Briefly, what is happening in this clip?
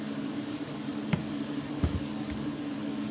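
Steady mechanical hum from a running motor, with a slow regular pulse in it. A few light knocks from handling break in.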